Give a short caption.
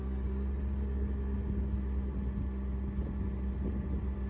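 Miller EnPak engine-driven compressor, hydraulic pump and generator unit running steadily, powering the service truck's hydraulic crane.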